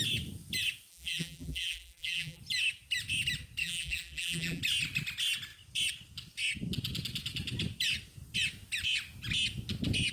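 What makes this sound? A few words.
bird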